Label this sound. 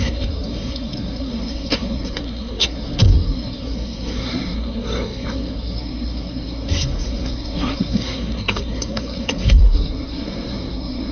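hand knocks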